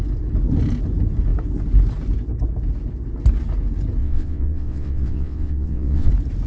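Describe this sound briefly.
Minivan driving slowly on a gravel dirt road, heard from inside the cabin: a steady low rumble of engine and tyres, with many small clicks of gravel under the tyres.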